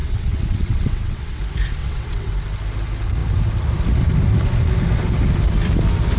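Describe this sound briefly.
Motor vehicle engine running, as heard from a car on the move.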